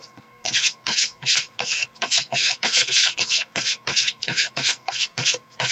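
A plastic card scraping acrylic paint across paper in quick back-and-forth strokes, about four a second, starting about a second in. The paint is being spread thin.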